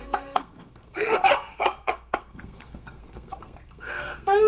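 A man laughing in short, uneven bursts.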